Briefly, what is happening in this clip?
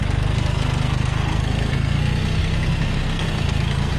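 International 234 compact tractor's small diesel engine running steadily while the tractor drives and works its front loader, its note rising and falling a little with the work.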